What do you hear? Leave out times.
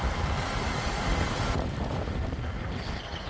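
Steady running noise of a moving CNG auto-rickshaw heard from inside its open cabin: engine drone mixed with wind and road noise.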